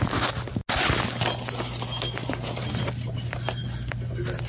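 Handling noise: rustling as the hand-held phone is moved about, then a few soft, scattered clicks and taps over a low steady hum.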